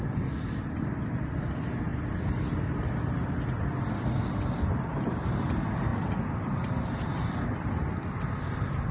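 Steady low rumble of wind over the water and across the microphone on an open boat, with no distinct events.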